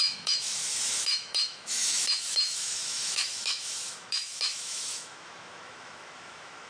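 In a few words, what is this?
drill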